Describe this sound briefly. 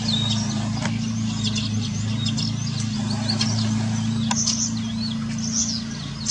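Common starling singing: a varied run of short whistles, clicks and chirps.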